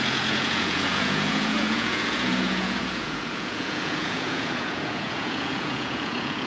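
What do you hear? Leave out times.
Town street traffic.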